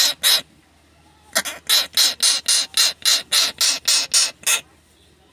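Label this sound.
scraping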